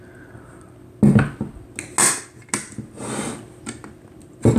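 Clicks and light knocks from the folding metal viewfinder hood of a SEM Semflex twin-lens reflex camera being handled and folded shut, five or six sharp snaps over a few seconds, the loudest a little after two seconds in.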